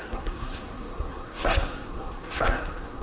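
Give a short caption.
Kitchen knife slicing carrot on a wooden cutting board.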